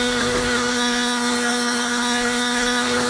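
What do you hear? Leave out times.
Electric motor and propeller of a Dynam Hawk Sky RC plane in flight, heard from a camera mounted on the plane: a steady buzzing whine. Its pitch steps with throttle changes.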